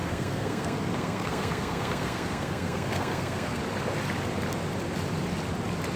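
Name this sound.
pool water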